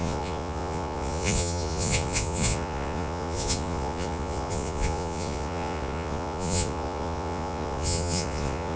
Sound effects > Natural elements and explosions
GOREBone-Blue Snowball Microphone, MCU Breaking Bones, Simulated Using Celery Sticks Nicholas Judy TDC
Bones breaking. Created using breaking celery sticks.
Blue-brand, bone, crack, foley